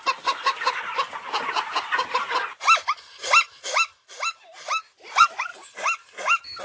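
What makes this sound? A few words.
chicken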